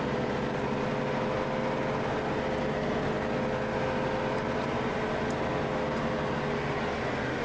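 Car driving slowly, heard from inside the cabin: a steady engine and road-noise hum with a held drone whose pitch sinks slightly near the end.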